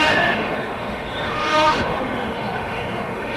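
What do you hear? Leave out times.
Stadium crowd noise with fans blowing horns in held blasts.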